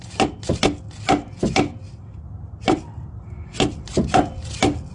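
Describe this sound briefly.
Mallet striking a new brass freeze plug in the engine block of a Jeep 4.0 inline-six, tapping it into its bore.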